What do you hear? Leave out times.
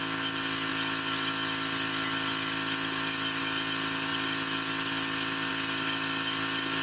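Pressure washer running steadily, driving a rotary surface cleaner over wet pavers: a constant machine whine under a hiss of spraying water.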